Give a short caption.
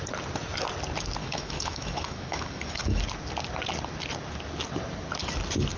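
A dog eating dry kibble with soft pieces of sweet potato, red pepper and beef off a ceramic plate, close to the microphone: a steady run of irregular crunches, chewing and sharp clicks.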